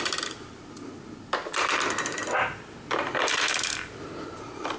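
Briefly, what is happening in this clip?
Batteries clicking and clacking against a plastic battery holder as they are fitted, about a dozen separate knocks.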